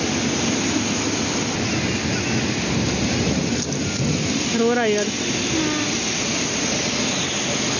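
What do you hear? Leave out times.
Heavy rain falling as a loud, steady hiss, with car tyres swishing through standing water on a flooded road.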